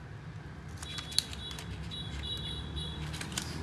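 Light clicks and ticks of a plastic opening pick prying along the edge of a Samsung Galaxy Tab E, working the glued screen layers apart. There is one sharp click about one and a half seconds in, and a faint high squeak through the middle.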